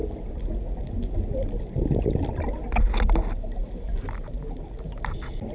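Underwater sound picked up by a diving camera: a scuba diver's exhaled bubbles gurgling in a loud cluster about two to three and a half seconds in, over a low rumble, with a few scattered sharp clicks afterwards.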